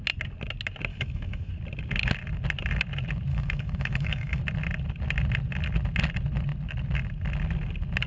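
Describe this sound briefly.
Wheelchair rolling along a rough, unfinished path.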